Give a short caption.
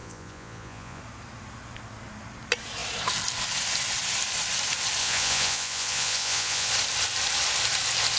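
A few sharp metal clinks from the cast-iron Dutch oven.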